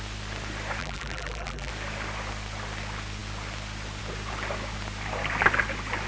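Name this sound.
water sloshing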